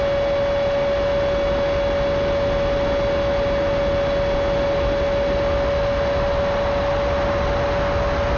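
RC plane's motor and propeller in flight, a steady whine that dips slightly in pitch at the start and then holds even, over a constant rushing of air.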